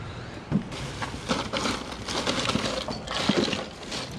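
Hands rummaging in a small plastic cooler, crackling plastic bags and bottles as a fish is put away, with a few sharp knocks of the lid and contents.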